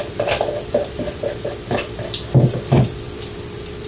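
Pancake batter frying in a hot skillet: faint sizzling with scattered small crackles and pops, two slightly louder pops just under three seconds in.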